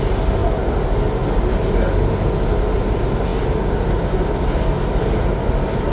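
Steady low rumble of background noise, even in level and without distinct events.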